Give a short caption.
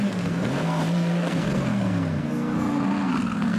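Several supercar engines revving and accelerating away one after another. Their pitch climbs through the gears, drops back at each shift, and some notes fall away as the cars pull off.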